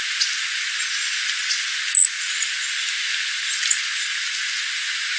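A small songbird gives one short, sharp, high chip call about two seconds in, over a faint steady hiss, with a few fainter high ticks and chips scattered around it.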